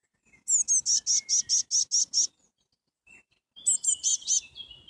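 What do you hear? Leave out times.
Blue tits calling from around the nest box.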